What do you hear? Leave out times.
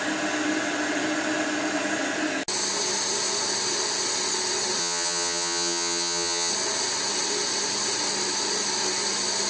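Bench disc sander running steadily while a piece of amber is ground against its spinning abrasive disc.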